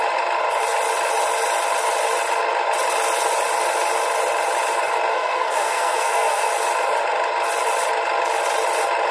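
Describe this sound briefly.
Wood lathe running while a hand-held turning tool cuts the inside of a spinning black cherry bowl: a steady rasping scrape of steel on wood over the lathe's hum.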